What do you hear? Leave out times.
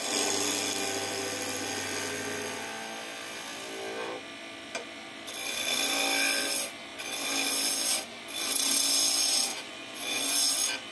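Steel turning tool cutting into spinning wood on a lathe: a steady hissing scrape as the blade shaves the wood.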